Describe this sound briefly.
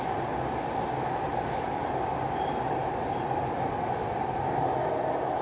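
Kawasaki C151 metro train running in a tunnel, heard from inside a motor car.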